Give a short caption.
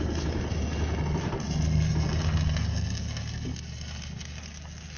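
Semi-automatic (MIG) welding arc crackling as a welder fills technological holes in a steel bridge deck plate.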